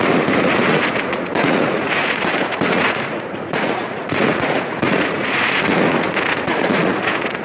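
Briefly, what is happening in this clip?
Aerial fireworks bursting: many loud bangs in quick, irregular succession, with a continuous noisy wash between them.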